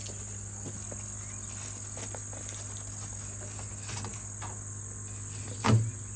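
Steady insect chorus, like crickets, in a high band, with a few faint ticks of a knife working a flathead catfish on a wooden table and one sharp knock about six seconds in.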